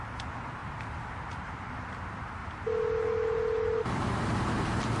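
Telephone ringing tone heard through a handset, the call ringing out unanswered: two long steady beeps of one low tone, about three seconds apart. About three and a half seconds in it cuts suddenly to steady street traffic noise.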